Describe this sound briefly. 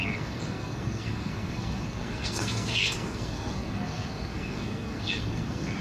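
Garden birds heard live: a few short chirps and bursts of wing flapping at scattered moments over a steady low background hum.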